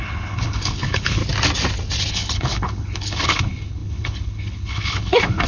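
Paper rustling and tearing in a run of short irregular strokes as the COVID test results are opened.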